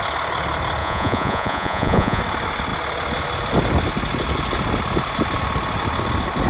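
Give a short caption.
Diesel truck engine idling steadily, the DAF XF105's Paccar MX straight-six, with gusts of wind buffeting the microphone in irregular surges.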